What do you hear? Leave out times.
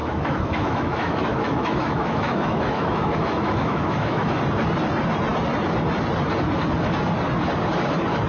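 Ship's anchor chain running out uncontrolled over the windlass gypsy after coming loose during anchoring.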